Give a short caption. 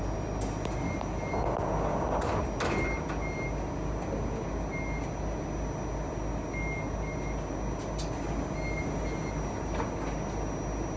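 Cleveland RTA Green Line light-rail car heard from inside.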